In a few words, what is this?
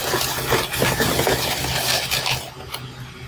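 balloons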